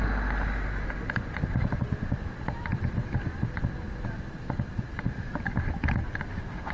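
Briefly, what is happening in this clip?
Mountain bike rolling downhill on a paved street: irregular rattles and knocks as it jolts over bumps, over a steady high whir.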